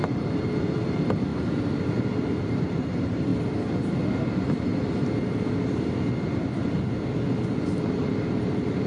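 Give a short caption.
Boeing 787-9 turbofan engines at takeoff thrust, heard inside the cabin beside the wing: a steady, dense rumble as the jet lifts off and climbs out.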